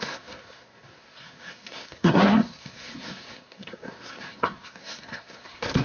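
A couple of light footsteps, then a large metal pan being handled: a loud clank with a short metallic ring about two seconds in, smaller knocks and scrapes, and a second ringing clunk near the end as it is set down.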